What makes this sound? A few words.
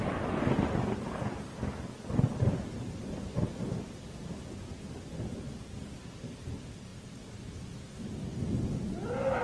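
thunder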